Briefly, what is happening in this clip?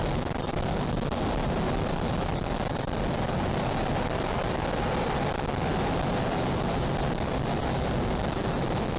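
Steady road and wind noise inside a moving car, picked up by a dashcam.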